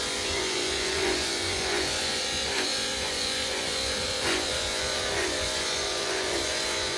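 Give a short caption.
Electric dog grooming clippers running with a steady hum, with a few small clicks.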